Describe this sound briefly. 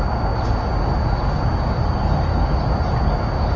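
Steady outdoor background hiss and low rumble under a constant high-pitched whine, with a few faint short bird chirps.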